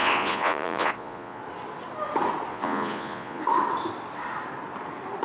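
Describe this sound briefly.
Tennis rally on a hard court.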